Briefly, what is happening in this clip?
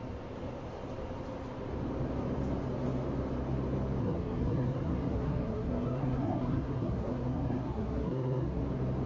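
Tokyo Metro 05 series commuter train running, heard from inside a car.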